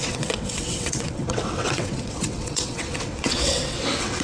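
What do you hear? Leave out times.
Baseball cards being handled: soft rustling and crinkling with a few sharp taps and clicks.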